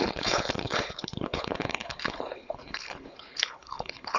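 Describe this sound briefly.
Chewing and wet mouth clicks of a person eating fried egg white and instant pancit canton noodles.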